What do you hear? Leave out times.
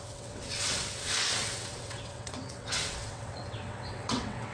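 Metal spatula stirring and scraping through curry in a stainless steel wok.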